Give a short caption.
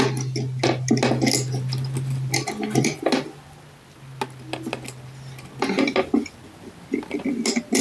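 Small clicks and taps of a violin G string being handled and threaded into the fine tuner of a Wittner light-alloy tailpiece, the string's metal end ticking against the tailpiece and the violin's top. A faint low hum comes and goes underneath.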